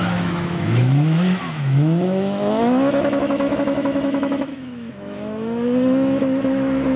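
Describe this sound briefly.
Modified cars' engines revving hard as they pull away one after another, pitch climbing through each gear and dropping at each shift, several times over.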